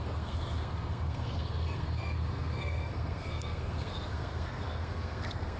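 Steady low rumble of outdoor background noise, with many short birdlike chirps and a few faint clicks over it.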